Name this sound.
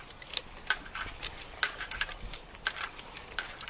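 inspection camera cable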